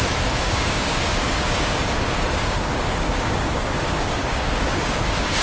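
Large volumes of water gushing out of big pipes and splashing into a tank: a loud, steady rushing torrent.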